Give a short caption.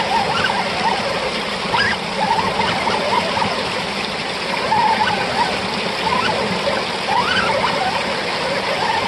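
Waterfall water rushing steadily over rocks.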